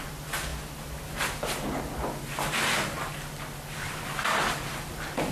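Handling noises of painting by hand: a few sharp knocks and scrapes of paint pots and brushes, the loudest two about two and a half and four and a half seconds in, over a low steady hum.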